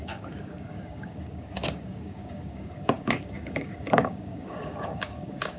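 Metal scissors snipping through plastic bird netting: a handful of short, sharp clicks at irregular intervals, over a steady low background hum.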